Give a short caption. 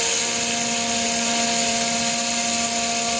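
Vacuum motor of a carpet extraction cleaner running with a steady whine, its pitch shifting slightly as the suction nozzle is worked over car carpet. A steady hiss of air runs over it.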